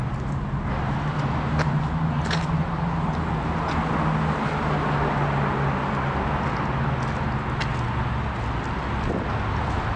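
Steady low engine hum of road traffic over a wash of city noise. It swells about half a second in and eases off near the end, with a few faint clicks.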